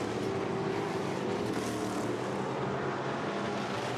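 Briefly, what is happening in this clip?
Engines of several hobby stock race cars running hard together, their pitch rising and falling as the cars lap the track.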